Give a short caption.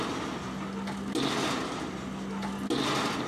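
Diesel pile hammer driving a PHC concrete spun pile.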